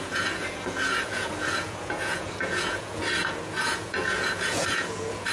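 Metal spoon scraping and stirring around a flat black pan, about two strokes a second, over the sizzle of butter, oil, garlic and flour frying together: the roux stage of a white sauce.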